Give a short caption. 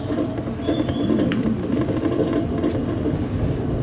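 Electric mobility scooter driving along a path: a steady motor hum with the scooter rattling over the ground, and a few sharp clicks.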